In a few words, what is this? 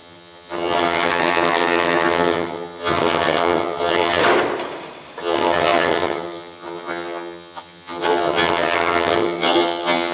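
sewing machine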